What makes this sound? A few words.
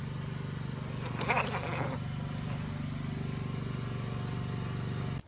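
motor hum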